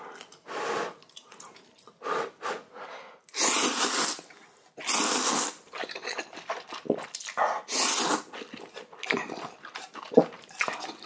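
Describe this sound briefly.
Someone eating spicy ramyeon noodles.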